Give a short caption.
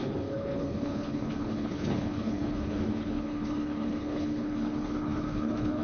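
Hess Swisstrolley 3 articulated trolleybus's electric traction drive whining under way, heard from inside the bus.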